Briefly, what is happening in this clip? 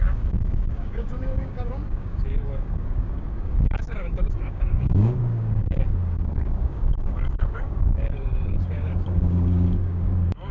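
Honda Civic EG's swapped GSR 1.8-litre DOHC VTEC four-cylinder heard from inside the cabin under a full-throttle test pull on a freshly reprogrammed ECU map.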